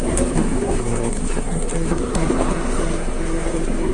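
Steady low rumble of a heavy truck's diesel engine running close by.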